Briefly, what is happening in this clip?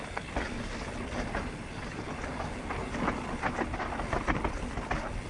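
Mountain bike riding fast down a dirt forest trail: tyres rolling over dirt and roots, with the bike rattling over the bumps.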